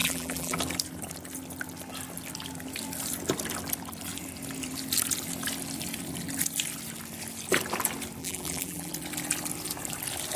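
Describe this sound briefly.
Beef broth pouring from a carton into a cast iron Dutch oven full of chopped vegetables: a steady trickle with many scattered crackles.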